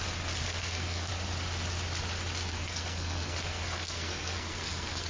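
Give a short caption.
Halved red potatoes sizzling in oil on a Blackstone flat-top griddle: a steady frying hiss scattered with small pops and crackles.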